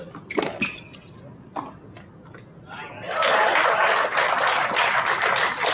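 Tennis racket striking the ball on a serve, with a few more sharp hits and bounces over the next two seconds as a short rally is played. About three seconds in, spectators start applauding, and the applause carries on to the end.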